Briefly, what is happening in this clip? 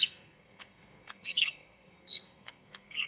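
Green leafbird (cucak ijo) singing in its cage.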